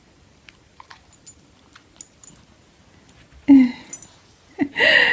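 Mostly quiet with faint scattered clicks, then two short voice sounds near the end, the second one rising in pitch.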